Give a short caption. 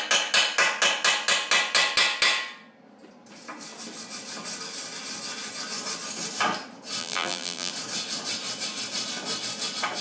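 Hand wire brush scrubbing slag off a fresh flux-core weld on a steel snowmobile exhaust pipe.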